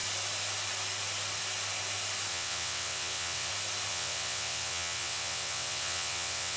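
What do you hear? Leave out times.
Tool-post grinder spindle running at about 11,000 rpm, its pink grinding wheel grinding the jaws of the turning lathe chuck: a steady high hiss over a constant low hum.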